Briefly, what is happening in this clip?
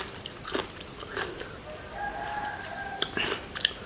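A person chewing and biting food close to the microphone, with frequent irregular wet smacks and small crunches.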